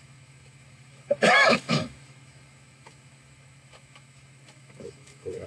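A person clears their throat once, loudly, about a second in, over a low steady hum; a few faint clicks follow.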